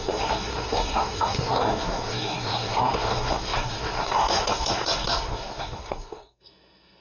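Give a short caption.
Birds chirping and clucking repeatedly over a low background.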